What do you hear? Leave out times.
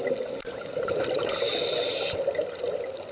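Scuba diver breathing through a regulator underwater.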